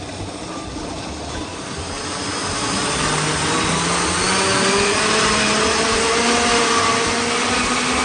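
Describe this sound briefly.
Countertop glass-jar blender running, puréeing tomatoes, red pepper and celery with olive oil into a smooth gazpacho.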